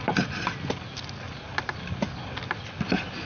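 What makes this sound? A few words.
knife chopping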